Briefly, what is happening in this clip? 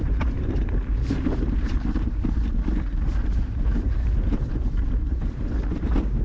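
Wind buffeting a camera microphone on a mountain bike ride: a loud, steady low rumble with frequent short knocks and rattles from the bike over rough trail.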